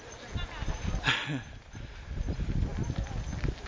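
A dog barking briefly about a second in, over a steady low rumble.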